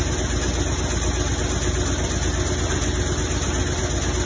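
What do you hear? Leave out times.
Whirlpool WTW5010LW top-loading washing machine running, a steady low rumble that does not let up. The owner finds the noise excessive, but Whirlpool's technician says it is normal for this machine.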